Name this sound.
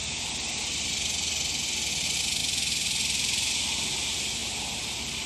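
insects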